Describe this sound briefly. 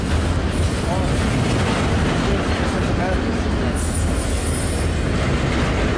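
Freight train rolling past close by: a steady rumble of steel wheels on rail.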